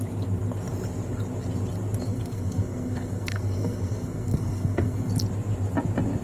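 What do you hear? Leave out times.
A person chewing a mouthful of burger with the mouth closed.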